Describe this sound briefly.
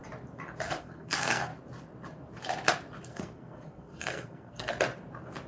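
Jindo-mix dog crunching and chewing a dry treat: a few irregular crunches.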